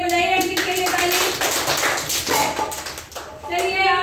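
High children's voices calling out, then a burst of hand clapping lasting about a second around the middle, and more voices near the end.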